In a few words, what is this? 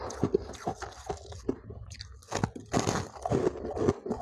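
ice eating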